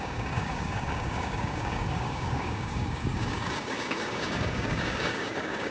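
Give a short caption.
Outdoor propane burner running steadily at full flame under a steel wok, heating it to burn off the factory oil coating.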